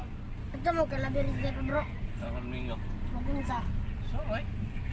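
Steady low rumble of a vehicle's engine and road noise, heard from inside the moving vehicle, with people's voices talking over it.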